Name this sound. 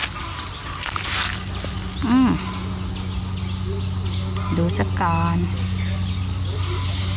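insects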